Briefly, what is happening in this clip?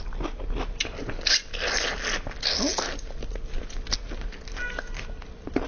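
Close-miked eating of raw marinated shrimp: wet sucking and smacking at the shrimp.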